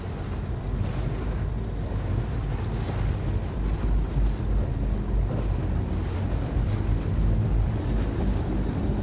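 Wind buffeting the microphone over the rush and slap of choppy water around a moving sailing catamaran, with a low steady drone underneath.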